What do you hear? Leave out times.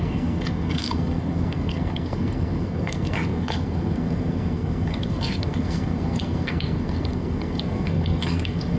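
A cat eating wet cat food: irregular small wet clicks and smacks of chewing and licking. Under it runs a steady low hum.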